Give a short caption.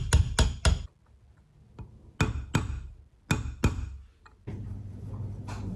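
Hammer tapping a steel pin punch to drive a retaining pin into the bevel pinion gear of a hand-cranked drill.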